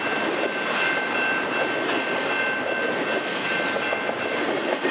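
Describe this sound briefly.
Double-stack intermodal freight train rolling past close by, its container flatcars rumbling and clattering over the rail joints, with a steady high-pitched tone running above the rumble.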